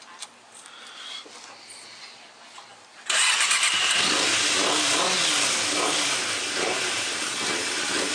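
1992 Suzuki Katana 600's inline-four engine firing up suddenly a little over two and a half seconds in, then running with revs rising and falling. It is the bike's first run after years off the road and a carburettor rebuild, started off a jump from a car battery.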